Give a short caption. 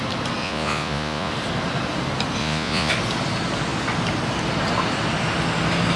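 Steady traffic noise from a busy city road.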